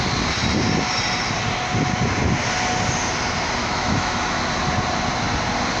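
Steady running of a Srbijavoz class 711 diesel multiple unit's underfloor engine as it stands at the platform, a constant drone with a faint steady whine.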